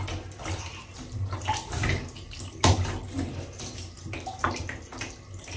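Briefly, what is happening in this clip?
Asian small-clawed otter splashing and paddling in shallow bathwater. The water sloshes against the tub walls with frequent, irregular sharp splashes.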